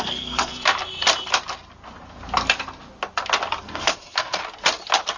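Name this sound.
handloom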